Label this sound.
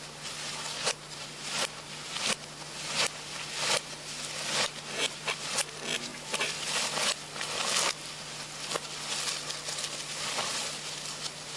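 machete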